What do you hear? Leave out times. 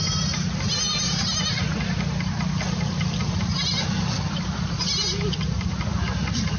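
Goats bleating.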